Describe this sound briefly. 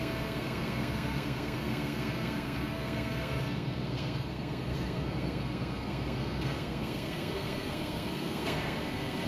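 Bale packaging line running: the roller conveyor and film-wrapping machinery make a steady machine noise.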